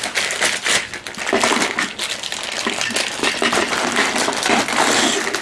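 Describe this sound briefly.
Thin plastic packaging crinkling and rustling as a toy train is unwrapped from its bag.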